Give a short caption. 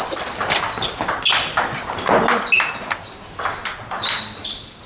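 Table tennis balls clicking off bats and the table in a doubles rally, an irregular run of short, sharp ticks.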